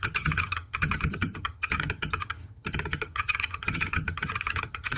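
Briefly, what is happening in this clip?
Fast, continuous typing on a Lily58 Pro split keyboard with stock, unlubricated Blue Velvet tactile switches, DSA keycaps and a 3D-printed case, at about 100 words per minute.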